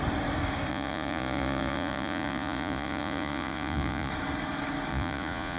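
John Deere 1025R compact tractor's three-cylinder diesel engine running steadily at an even pitch, with a brief click near the end.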